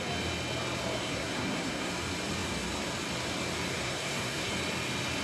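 Air rowing machine's fan flywheel spinning under continuous rowing strokes, a steady whooshing rush of air.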